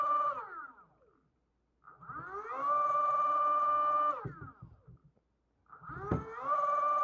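Electric go-kart motor spinning free on a no-load bench test, driven through its controller by a lever throttle: a whine that rises in pitch, holds a steady tone, then winds down, three times over.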